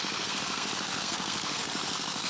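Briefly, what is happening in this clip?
Engine of a homemade circular saw bench running steadily with its blade spinning.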